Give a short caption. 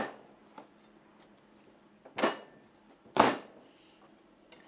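Chinese cleaver chopping a roasted rack of lamb into rib pieces on a cutting board.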